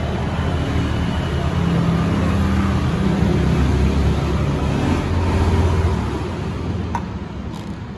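A motor vehicle engine running nearby with a low, steady hum; it grows louder for a few seconds, then fades toward the end. A single small click comes near the end.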